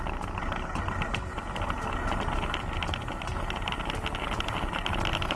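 Soapbox cart rolling fast downhill on asphalt: a steady rush of wheel and road noise with a constant fine rattle from the cart, over a low rumble of wind on the microphone.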